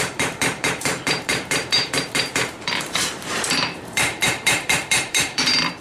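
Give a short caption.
Hand hammer striking a hot steel knife blade on an anvil while the blade's point is forged. The blows come in fast, steady runs with a ringing tone, broken by a few short pauses.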